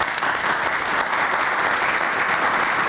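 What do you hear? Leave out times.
A small group of people applauding, breaking out all at once and holding steady.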